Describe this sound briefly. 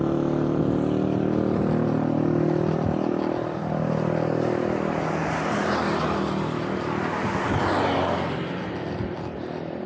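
Motor traffic passing close by on the road.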